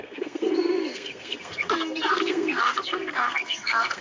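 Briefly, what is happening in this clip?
Poultry calling over and over, a quick run of clucks and squawks with short higher chirps among them.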